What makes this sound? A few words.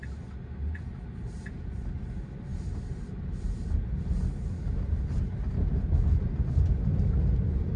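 car interior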